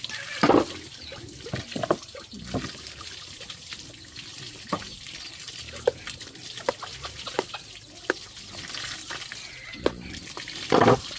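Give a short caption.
Water splashing and dripping as squash pieces are washed and handled.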